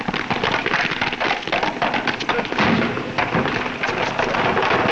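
Wooden barrels rolling and clattering over a paved street, with one heavy thud about three seconds in.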